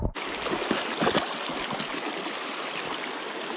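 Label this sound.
stream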